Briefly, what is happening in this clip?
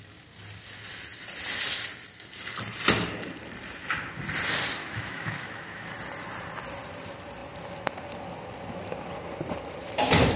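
Crinkling and rustling of a disposable plastic gown as the wearer moves, with scattered sharp knocks and clatters.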